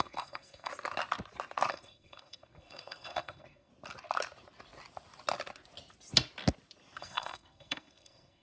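Rustling and crunchy handling noises from a small box being carried and handled, with two sharp knocks in quick succession about two-thirds of the way through.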